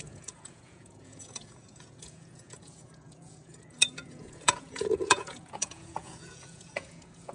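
Metal slotted spoon stirring through boiled beef and potatoes in broth, clinking and scraping against the metal pot, with a cluster of sharp clinks about four to five and a half seconds in.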